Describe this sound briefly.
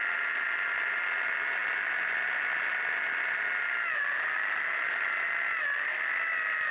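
Electric drill running at speed with a steady whine while its bit takes metal off a connecting rod.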